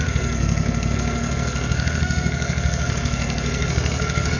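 Air-cooled 18 HP Briggs & Stratton Vanguard V-twin on a riding lawn mower running steadily at idle, an even low engine note with a thin steady whine above it.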